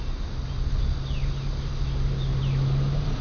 頭城鎮城東里, Yilan County - Under the tree
Birdsong, Under the tree, Very hot weather, Traffic Sound
Toucheng Township, Yilan County, Taiwan, 7 July 2014